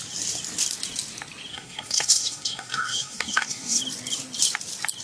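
Hands coating raw chicken pieces: squelching them in wet spice-and-egg batter in a steel bowl and pressing them into dry flour on a steel tray, giving soft patting and rustling with many light clicks and taps.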